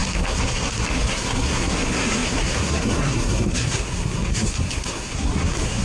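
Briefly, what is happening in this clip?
Wind buffeting the microphone as a Cotic Flare mountain bike rides fast downhill.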